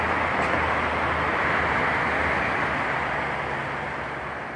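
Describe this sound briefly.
Steady rushing noise of city traffic.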